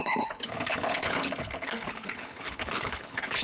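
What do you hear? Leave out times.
Scrap television being pulled apart by hand: irregular clinks, clatters and rattles of metal and plastic parts.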